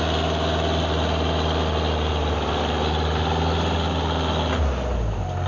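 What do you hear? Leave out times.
Dresser 100G track loader's engine running steadily as the crawler loader works the track.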